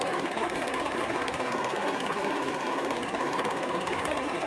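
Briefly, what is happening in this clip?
Film projector running: a steady mechanical whirring clatter.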